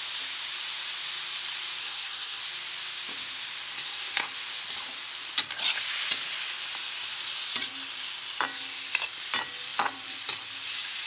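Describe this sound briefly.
Chicken pieces with sliced onion and ginger sizzling as they sauté in a hot pan, stirred with a spatula that scrapes and knocks against the pan.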